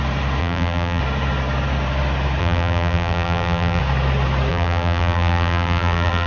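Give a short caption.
Heavy diesel engine of earthmoving machinery running steadily at low revs.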